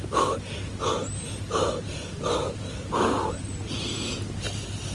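A man breathing hard in short, forceful puffs, a little under two a second, from the strain of fast skater jumps; the puffs stop about three and a half seconds in.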